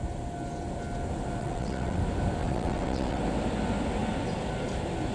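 Mōka Railway steam locomotive train approaching, a low rumble growing steadily louder.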